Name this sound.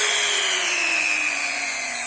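rotary tool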